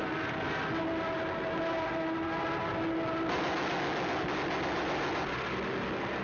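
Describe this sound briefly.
Propeller aircraft engines droning continuously, their pitch shifting now and then.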